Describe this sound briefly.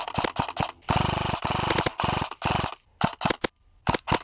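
Airsoft electric guns (AEGs) firing: a string of quick shots.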